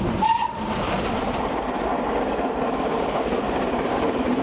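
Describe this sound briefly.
Steam locomotive running.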